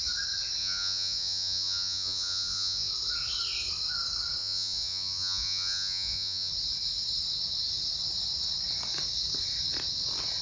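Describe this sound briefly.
Steady high-pitched insect chorus of crickets or cicadas, unbroken throughout.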